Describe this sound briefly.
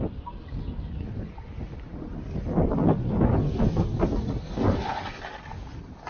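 Wind buffeting the microphone over skis hissing and scraping through snow, swelling and fading with each turn, with an occasional short sharp tap.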